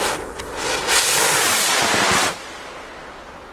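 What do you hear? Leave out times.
Fireworks going off.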